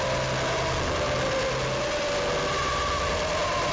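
The 'Yee' meme voice clip layered over itself thousands of times into one loud, steady, distorted wall of noise, with faint wavering tones showing through.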